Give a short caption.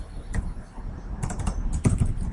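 Typing on a computer keyboard: a long, uneven run of quick key clicks with short pauses between bursts.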